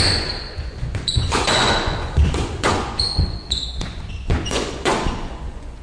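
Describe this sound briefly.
A squash rally: the ball cracking off rackets and the walls of a glass court, with short high squeaks of shoes on the court floor.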